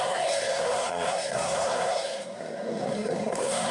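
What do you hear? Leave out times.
Stihl chainsaw running at high revs, sawing a coconut palm log lengthwise into beams.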